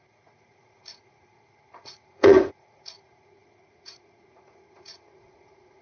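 A clock ticking steadily about once a second, with one loud, short thump about two seconds in.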